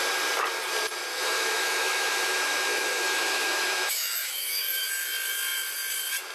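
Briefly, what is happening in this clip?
Large sawmill circular saw blade ripping lengthwise through a thick wooden plank. It makes a steady, high-pitched cutting noise over a faint steady whine.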